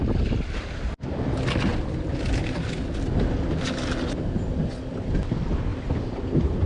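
Wind buffeting the microphone on a boat at sea, over the wash of water against the hull, with a brief break about a second in.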